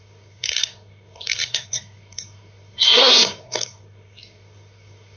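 A few faint scattered clicks, then about three seconds in a short, louder burst of breath noise from a person close to the microphone, followed by one sharp click. A faint steady low hum runs underneath.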